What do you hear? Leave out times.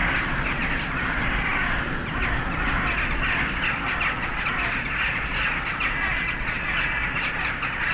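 A large flock of crows cawing together in a dense, continuous chorus of overlapping calls.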